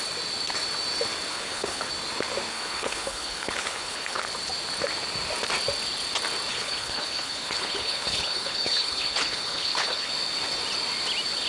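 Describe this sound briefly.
Steady, high-pitched drone of insects, two close tones held without a break.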